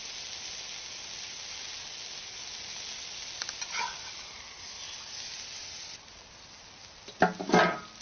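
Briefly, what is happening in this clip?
Steak sizzling in a cast iron pan, a steady frying hiss.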